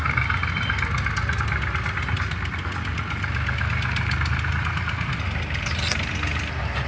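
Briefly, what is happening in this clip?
A faint engine running steadily at a distance.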